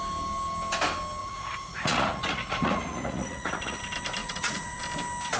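Box truck's hydraulic liftgate lowering a loaded pallet jack and crate: a steady mechanical whine runs under a series of metal clunks and knocks, the loudest about two and a half seconds in, and the whine stops shortly before the end.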